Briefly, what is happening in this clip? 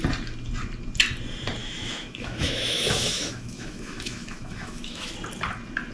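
Two people eating pork leg with dal and rice by hand: irregular wet chewing, smacking and slurping, with squelching as fingers mix the rice and dal on steel plates.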